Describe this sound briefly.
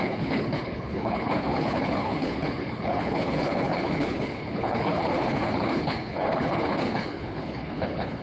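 Hankyu 1300 series electric train pulling out of the station, its wheels clacking loudly over the rail joints.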